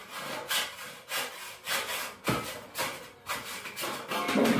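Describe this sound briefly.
Hand saw cutting through a wooden board.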